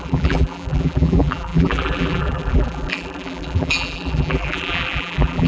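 Carpentry hand tools and a wooden workpiece being handled on a workbench: a few sharp knocks and metallic clinks over a continuous rubbing, rumbling handling noise.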